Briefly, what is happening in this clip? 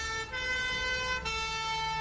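Two-tone sirens of several fire engines sounding at once, each stepping back and forth between two notes, out of step with one another. Truck engines run underneath.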